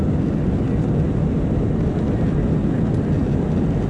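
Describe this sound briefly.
Airliner in flight heard from inside the passenger cabin: a steady, deep drone of jet engines and rushing air.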